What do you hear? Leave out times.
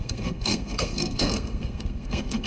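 Hand ratchet with socket and extension working the 10 mm exhaust-manifold-to-head bolts.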